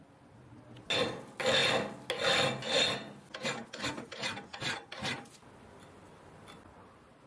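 Hand file rasping along the edge of a metal plate, smoothing down hardened grey filler: about eleven strokes, four longer ones at first, then shorter, quicker ones, stopping about five seconds in.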